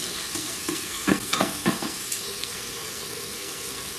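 Finely chopped onion sizzling steadily in oil in the ceramic-coated pot of a Cecotec multicooker on sear mode. A spatula stirs it, with a few short scraping strokes about one and a half seconds in.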